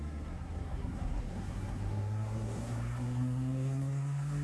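1983 Toyota Corolla KE70's 1.3-litre single-cam engine pulling the car away in gear, its pitch rising steadily for several seconds, then falling away right at the end as the revs drop.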